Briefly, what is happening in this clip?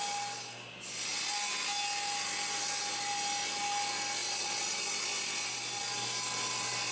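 Table saw cutting hardwood drawer fronts against the fence, trimming them for drawer clearance.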